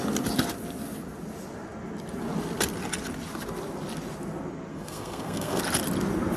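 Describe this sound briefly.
Nylon rain gear rustling and scraping as it is handled and stuffed into a motorcycle side bag.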